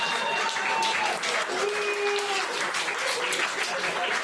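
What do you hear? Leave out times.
A small audience laughing and applauding, with scattered voices over the clapping.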